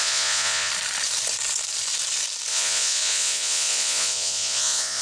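Leafy greens sizzling as they stir-fry in a metal wok over a wood fire, with light clicks of a metal spatula turning them in the pan. The hiss dips briefly about halfway through.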